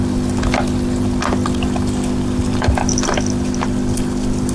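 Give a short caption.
Electric cat water fountain's pump humming steadily with water trickling, while ice cubes in the bowl clink and tap irregularly as a kitten noses and paws at them.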